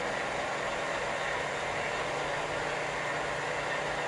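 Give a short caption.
Countertop blender motor running steadily on speed setting one, puréeing banana with condensed milk and eggs into a smooth batter.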